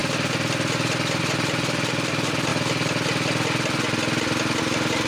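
Small petrol engine running steadily with a fast, even beat while it drives a chaff cutter's flywheel chopping green fodder.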